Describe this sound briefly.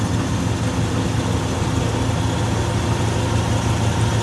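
Combine harvester's engine running loudly and steadily.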